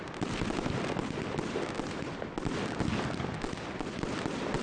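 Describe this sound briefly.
Professional fireworks display: aerial shells bursting in quick succession, a dense, unbroken run of bangs and pops.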